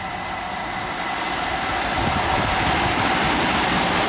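Class 47 diesel locomotive 47312, its Sulzer twelve-cylinder engine running as it approaches hauling a train of coaches, growing steadily louder throughout.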